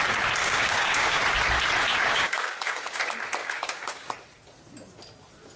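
Audience applause: dense clapping that thins to scattered single claps about halfway through and dies away.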